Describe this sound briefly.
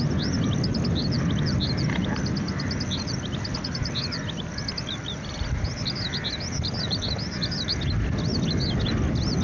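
Oriental skylark calling in a long, unbroken stream of rapid high notes, over a steady low rumble.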